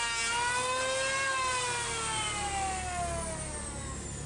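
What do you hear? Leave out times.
Electric hand planer running as it shaves down a wooden plank: a high motor whine whose pitch sags and recovers as the blades bite into the wood.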